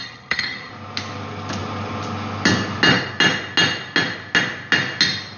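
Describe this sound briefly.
Hand hammer striking hot steel on an anvil while forging a knife blank.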